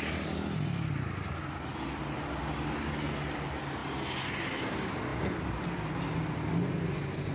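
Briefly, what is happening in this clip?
Street traffic: cars and motorbikes passing on an avenue, a steady engine rumble.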